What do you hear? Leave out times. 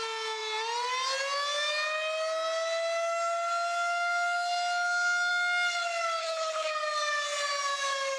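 Rotating outdoor tornado warning siren sounding a drill wail.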